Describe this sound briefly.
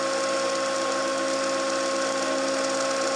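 Sherline mini mill cutting a steel block with an end mill: a steady spindle-motor whine over the hiss of the cut.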